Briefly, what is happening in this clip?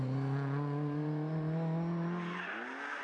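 Rally car engines at high revs, the note dipping and climbing with gear changes and throttle lifts.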